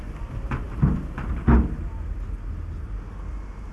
Severodvinsk, Russia - railway crossing
Railway crossing.
Железнодорожный переезд на проспекте Морском.
Severodvinsk, Arkhangelsk Oblast, Russia